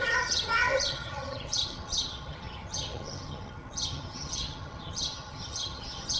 Berlin Bürknerstr., backyard window - kids communicating across the backyard
sunny Sunday late morning, conversation of two kids, across the backyard, from one house to the other.
(Sony PCM D50)
Berlin, Germany